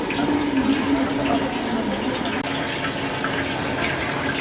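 Chicken pieces deep-frying in a large steel kadai of hot oil, bubbling and sizzling steadily, with a low wavering hum underneath.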